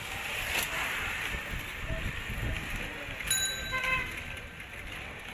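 A cycle rickshaw rides along a street, with road and street noise and a low rumble throughout. A short bell ring comes about three seconds in, followed straight away by a brief toot.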